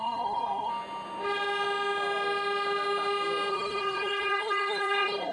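Train horn sounding a chord of several tones, held for about four seconds and then stopping, after a single held note of a short tune in the first second.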